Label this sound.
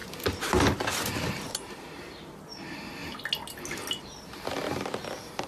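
water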